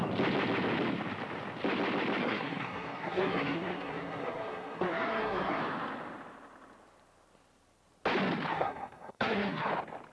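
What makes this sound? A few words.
gunfire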